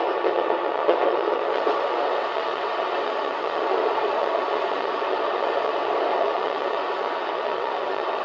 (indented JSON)
{
  "title": "Chianche, Avellino, Italy - train ride-contact mic",
  "date": "2012-07-20 16:19:00",
  "description": "The recording was made on the train between Benevento and Avelino, a rail line that was shut down in October 2012.\nThis recording was made with contact mics.",
  "latitude": "41.03",
  "longitude": "14.78",
  "timezone": "Europe/Rome"
}